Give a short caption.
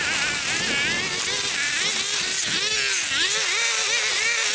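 Small petrol engine of lawn-care equipment running, its pitch wavering up and down continuously.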